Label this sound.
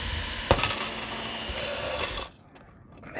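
cordless drill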